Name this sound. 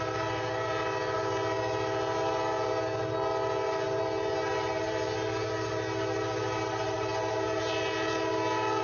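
train horn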